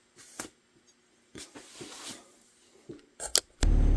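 A few faint handling clicks and rustles, then a loud, steady machine hum starts abruptly near the end.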